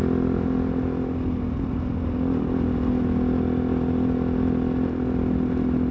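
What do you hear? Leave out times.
Motorcycle engine running steadily at road speed. Its note breaks and shifts pitch briefly a few times.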